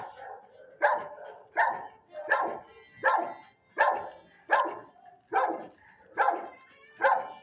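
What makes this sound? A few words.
dog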